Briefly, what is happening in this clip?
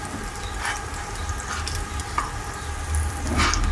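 Bread sandwiches shallow-frying in oil in a pan, giving a faint, steady sizzle with scattered small crackles as they brown. A few brief scrapes come as they are shifted in the pan, over a low steady hum.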